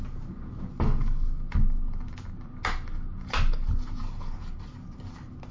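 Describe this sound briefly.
Hands handling a cardboard card-pack box and hard plastic card holders.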